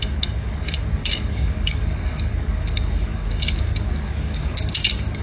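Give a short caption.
Hands handling a small diecast toy car and its cardboard packaging.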